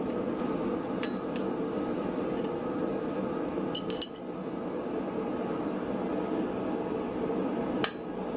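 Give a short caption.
A hand hammer striking a punch driven into a red-hot steel hammer-head blank to punch the eye.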